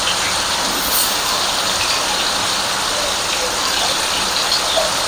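Pointed gourd pieces sizzling steadily in hot oil in an iron kadai, with faint scattered crackles.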